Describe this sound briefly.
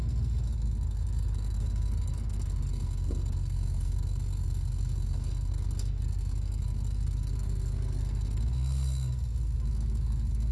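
Ford Mustang's engine running as the car is driven, heard from inside the cabin.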